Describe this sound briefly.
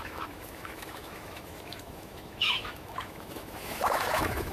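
Mallard ducks calling: a few short, scattered calls.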